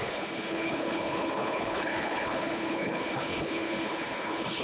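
Hardinge Cobra 42 CNC lathe running, its spindle and chuck turning: a steady mechanical whir with several steady tones. Two short clattering knocks come about three and a half and four and a half seconds in.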